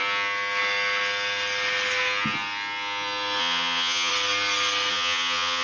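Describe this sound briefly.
Electric hair clippers switched on and buzzing steadily as they cut a man's hair very short, with irregular louder rasps as the blades pass through the hair.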